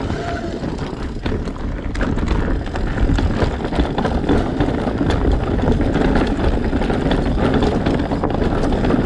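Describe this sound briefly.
Mountain bike ridden fast down a dirt singletrack: tyres rumbling and crunching on dirt, with the bike rattling over bumps.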